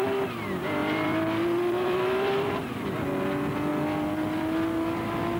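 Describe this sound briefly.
A montage of race car engines at speed, a Lancia Delta rally car and a Porsche 917K among them, each revving up through the gears with the pitch climbing between upshifts. The clips cut abruptly from one car to the next.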